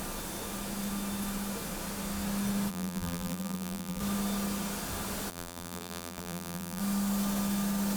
Poznan, Krolowej Jadwigi street, Maraton building - entrance loby of Maraton Office building
floor cleaning machine operating in the loby of Maraton Office building. conversations of office workers going in and out on a patio for a smoke. (roland r-07)
województwo wielkopolskie, Polska, November 2019